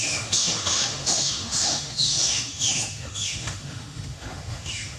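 Long-tailed macaque screaming: a quick series of shrill cries, each falling in pitch, about two a second, with one more near the end. These are the distress screams of a monkey being attacked.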